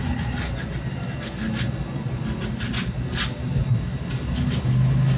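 A kitchen knife shaving the rind off a hand-held melon: faint scraping, with a few sharp clicks of the blade, the loudest about three seconds in.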